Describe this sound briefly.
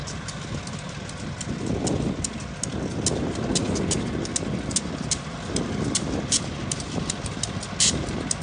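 Diesel freight locomotive's air horn sounding the grade-crossing signal: two long blasts, one short and one long. After the horn stops, the train's engines rumble closer with a rapid clicking as it reaches the crossing.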